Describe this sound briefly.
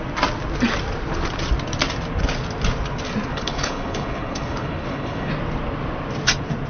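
Dry sticks being handled and laid over a fire bed of ash: scattered light clicks and knocks of wood on wood and stone, with a few sharper knocks now and then.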